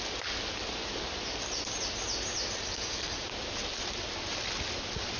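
A dog nosing and stepping about in dry leaf litter and twigs, with a few short sharp crackles and snaps over a quiet outdoor background.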